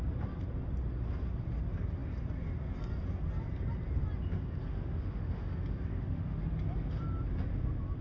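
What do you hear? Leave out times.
Wind rumbling steadily on the microphone, with faint distant voices in the background.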